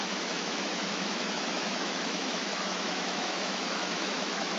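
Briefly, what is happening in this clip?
Steady, even hiss of background noise with no speech.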